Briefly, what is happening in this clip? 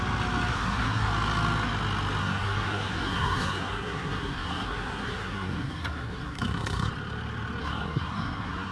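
Kubota farm tractor's diesel engine running steadily as the tractor works the soil with its front blade, with a thin whine over the engine's low drone.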